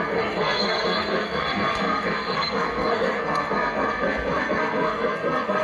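Lionel O-gauge model passenger cars rolling by on three-rail track: a steady metallic rumble and rattle of small steel wheels on the rails.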